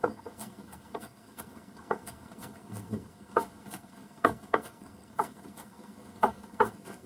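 Kitchen knife mincing vegetables on a wooden cutting board: sharp, uneven knocks about one or two a second, some much louder than others.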